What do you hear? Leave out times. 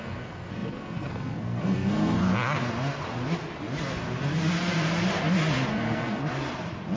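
Motocross motorcycle engines revving up and dropping back as the bikes race round the track, their pitch rising and falling again and again.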